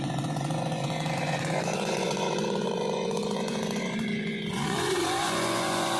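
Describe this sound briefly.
Chainsaw cutting tree branches, revving up and down over and over so its pitch keeps rising and falling.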